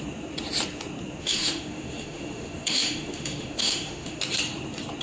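Potato being peeled by hand: short, crisp scraping strokes about once a second, some coming in quick pairs.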